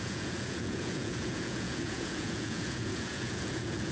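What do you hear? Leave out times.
Heavy rain pouring steadily onto a flooded street, with thunder rumbling low several times through it.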